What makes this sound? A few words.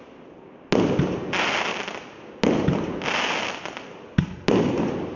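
fireworks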